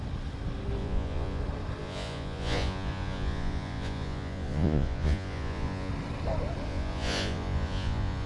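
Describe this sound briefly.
Strong wind buffeting the microphone, a steady low rumble.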